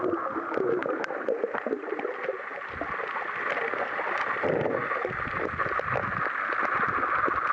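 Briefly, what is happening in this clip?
Underwater sound picked up by a waterproof compact camera held below the surface.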